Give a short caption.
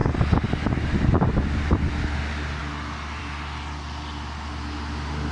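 Old Lennox central air conditioner's outdoor condensing unit running in cooling mode, a steady low hum with whooshing air from its top fan.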